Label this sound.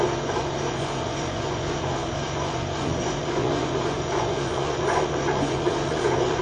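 electrical hum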